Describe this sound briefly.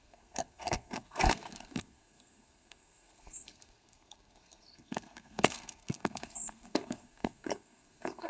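A bird's feet and wings close to the microphone as it lands and moves about on a drinking glass and plastic tub: irregular clusters of scratches, taps and flutters. A few short, high chirps sound faintly in between.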